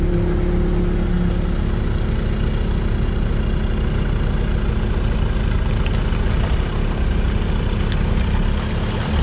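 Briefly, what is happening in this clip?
All-terrain vehicle engines running.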